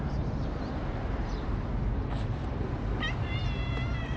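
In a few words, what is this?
cat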